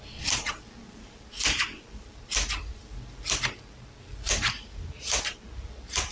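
Scissors snipping short cuts into the folded edge of a strip of craft foam (foami): about seven faint, crisp snips, roughly one a second.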